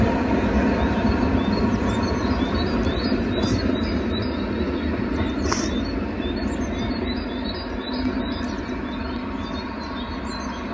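Steam locomotive running away into the distance, its low rumble fading steadily, while small birds chirp repeatedly over it.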